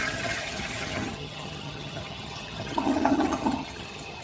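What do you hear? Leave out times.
American Standard Compact EL Space Saver two-piece tank toilet flushing.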